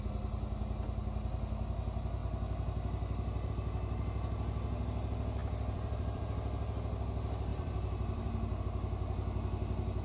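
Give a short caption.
Heavy diesel engine of earthmoving machinery running steadily at a constant speed, with a low, even note.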